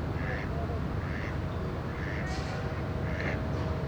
Soundscapes > Urban
052 DMBPARK CONSTRUCTION-NOISES DUCKS PIGEONS
birds, construction, pigeons